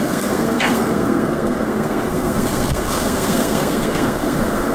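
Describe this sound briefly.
Grease fire flaring in a Recteq RT-B380 Bullseye pellet grill.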